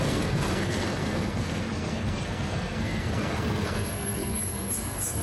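Train passing close by: a steady, loud rumble of wheels on rail with a low hum underneath. A thin high whine comes in near the end.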